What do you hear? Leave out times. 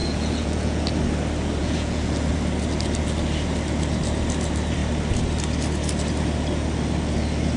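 A steady low mechanical hum with faint scraping and clicks of a fillet knife cutting a sheepshead on a wooden board.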